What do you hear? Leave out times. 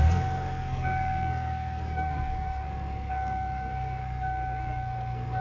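1996 Ford F-150 being started after a fuel filter change.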